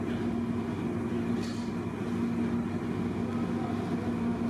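Steady mechanical hum holding one low tone over a rushing noise, with a brief high hiss about one and a half seconds in.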